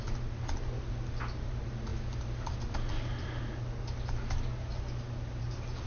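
Computer keyboard typing: irregular, scattered key clicks as a layer name is typed, over a steady low hum.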